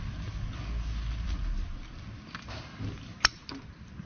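Scooter front brake caliper parts being handled and fitted back together, with a few light clicks and one sharp click about three and a half seconds in. A low rumble runs through the first two seconds.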